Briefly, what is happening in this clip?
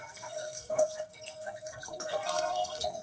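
A spatula stirring and scraping chicken pieces in tomato sauce in a non-stick wok, with a few sharp knocks of the spatula against the pan.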